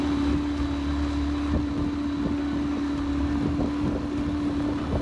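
40-horsepower outboard motor running steadily at speed, driving a small boat across the water: an even, unbroken engine hum with no change in pitch.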